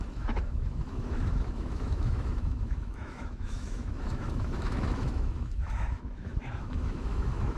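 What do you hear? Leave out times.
Mountain bike ridden fast down a rough enduro trail over roots and rocks: tyres on the ground and the bike rattling and knocking over bumps, with a constant rumble of wind on the microphone.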